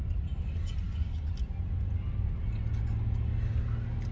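Low, steady road and engine rumble of a car driving on a wet highway, heard from inside the cabin, with a steadier hum about two and a half seconds in. Scattered faint ticks of rain hitting the windshield.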